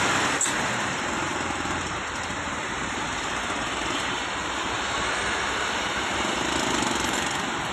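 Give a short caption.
Busy road traffic passing: car, truck and motorcycle engines with tyre noise on the road surface.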